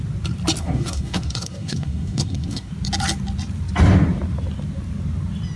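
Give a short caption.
A kitten chewing: scattered small crunching clicks over a steady low rumble.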